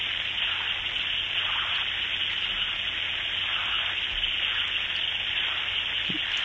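Steady hiss of an open telephone line with a faint low hum underneath, and no voices.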